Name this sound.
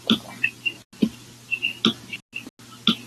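stylus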